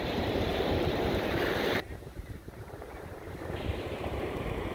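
Wind buffeting the phone's microphone over a steady wash of surf on a sandy beach. The noise drops suddenly about two seconds in, then builds back a little.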